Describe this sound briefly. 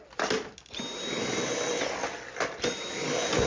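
Dyson V8 cordless stick vacuum running with a steady high motor whine, its soft roller head on a rug.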